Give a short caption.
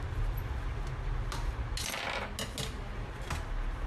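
Small sharp clicks and clinks from hard parts being handled during laptop reassembly.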